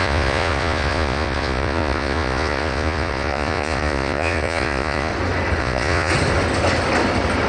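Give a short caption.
Freight train of covered hopper wagons rolling past, steel wheels clattering over the rail joints, over a steady low rumble.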